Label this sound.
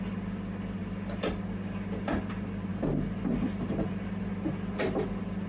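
microwave oven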